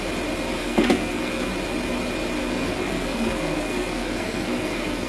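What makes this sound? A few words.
hum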